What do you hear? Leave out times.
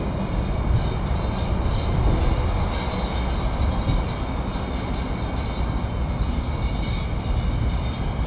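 Steady outdoor background noise: a continuous low rumble with an even hiss above it and no distinct events.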